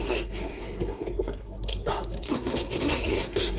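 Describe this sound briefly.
A person eating meat off a braised goat's head by hand: chewing and sucking meat from the bone, with irregular wet mouth clicks and short noisy bursts.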